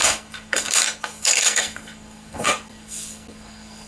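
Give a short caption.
A wooden ruler and a plastic set square being slid and set down on paper: about five short scraping, clattering knocks.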